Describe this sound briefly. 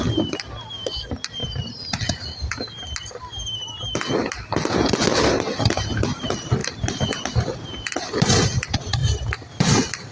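Fireworks display: aerial shells bursting with sharp bangs and crackle.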